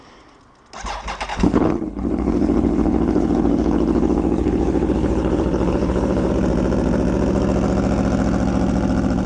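Cold start of a 2017 Aprilia Tuono V4 1100 Factory's V4 engine with an SC Project CR-T exhaust. The starter cranks briefly about a second in, the engine catches and flares up in revs, then settles into a steady idle.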